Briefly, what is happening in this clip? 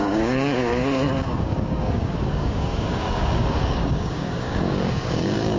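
Off-road racing motorcycle engine heard from a camera mounted on the bike, loud throughout, its pitch rising and falling as the rider revs and shifts through the corners and straights of a dirt track.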